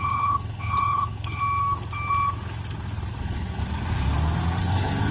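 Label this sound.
dump truck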